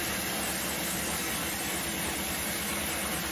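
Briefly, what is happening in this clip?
Sawmill saw and its engine running loudly and steadily while sawing a teak log.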